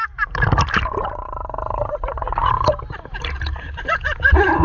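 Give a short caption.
Water sloshing and splashing right at the microphone of an action camera held at the surface.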